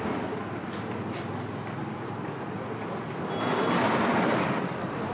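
Street traffic noise: a steady mix of vehicles, with one passing more loudly about three seconds in.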